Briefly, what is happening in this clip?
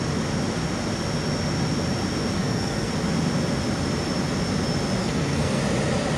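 Steady cockpit noise of an ATR 72-600 turboprop on final approach: its Pratt & Whitney PW127M engines and propellers with the airflow, a deep even rumble with a thin high whine held over it.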